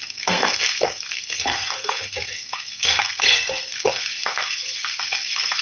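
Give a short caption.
Egg fried rice frying in a metal pan, sizzling steadily while a metal spoon stirs and scrapes it against the pan in irregular strokes.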